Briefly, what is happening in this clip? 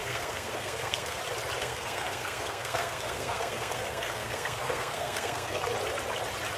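Steady running-water sound like a trickling stream, an even rushing hiss that does not change.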